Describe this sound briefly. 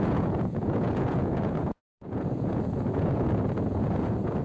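An express train's passenger coach running at speed, heard from its window: a steady rumble and rush of wheels on rail, with wind buffeting the microphone.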